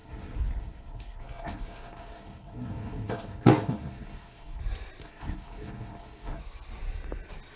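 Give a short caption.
Footsteps on a hardwood floor and the knocks and thumps of a wooden chair being carried and set down on it.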